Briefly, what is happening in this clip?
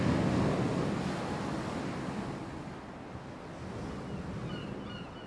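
Surf washing in.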